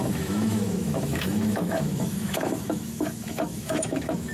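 Irregular sharp clinks and knocks of hand tools striking and handling metal tractor parts during repair work.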